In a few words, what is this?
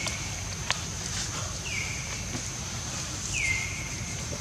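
animal call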